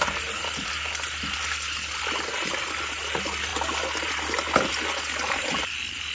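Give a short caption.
Night chorus of frogs croaking and insects chirring steadily, with a few sharp knocks of kitchen basins being handled.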